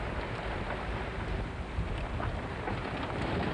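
Wind buffeting the microphone over the low rumble of a car driving on a rough dirt desert track, a steady rushing noise with no let-up.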